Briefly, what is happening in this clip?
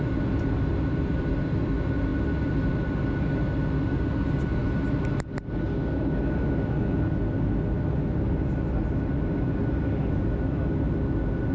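Steady cabin noise of a Boeing 757 in climb: the engines' drone and the rush of air.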